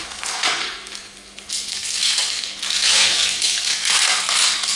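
Foil plastic wrapper of a Magic: The Gathering booster pack crinkling and crackling as it is torn open by hand, loud and continuous, loudest around the middle.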